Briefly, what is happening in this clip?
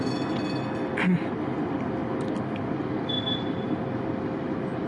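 Measuring tram car 5521 running on the track.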